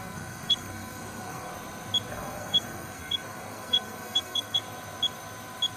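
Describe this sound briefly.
Haas VF-8 CNC vertical machining center with its spindle running, a steady whine of several tones.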